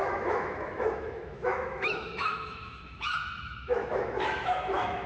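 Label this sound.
dog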